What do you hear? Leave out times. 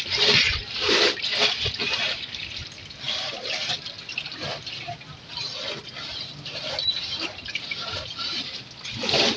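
Water dripping and trickling from a freshly washed air cooler, with scattered light knocks and clicks as its body is handled.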